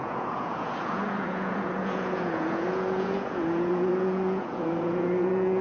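An engine hum that climbs in pitch in a few short steps, starting about a second in and cutting off suddenly near the end, over a steady background hiss.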